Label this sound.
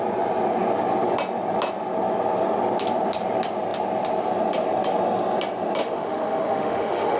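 hammer on anvil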